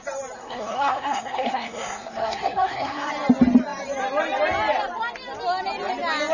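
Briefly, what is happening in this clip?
People talking, voices overlapping in continuous chatter.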